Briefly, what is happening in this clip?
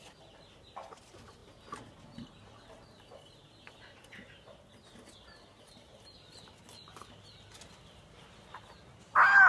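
Chickens clucking, with faint high chirps throughout and a loud call sliding down in pitch late on.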